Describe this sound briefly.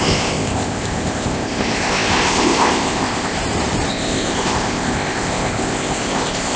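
Sea surf washing onto a sandy shore.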